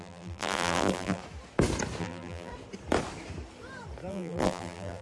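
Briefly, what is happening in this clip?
Fireworks going off.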